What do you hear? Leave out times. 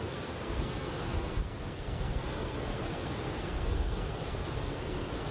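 Steady rush of chest-high typhoon swell breaking on the beach.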